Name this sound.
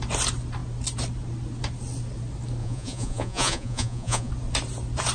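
slime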